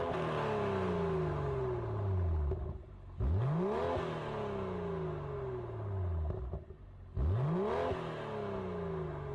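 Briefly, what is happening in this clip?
A BMW M340i's B58 turbocharged straight-six is free-revved repeatedly at standstill through a Fi Exhaust valved cat-back. With the exhaust valves closed come three short blips. After a brief pause.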